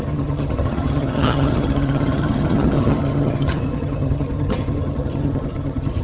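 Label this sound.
motorcycle engine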